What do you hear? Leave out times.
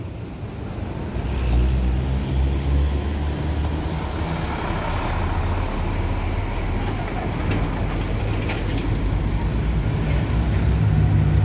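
Heavy road traffic passing close by: trucks, buses and motorcycles going past one after another, engines running and tyres on the road.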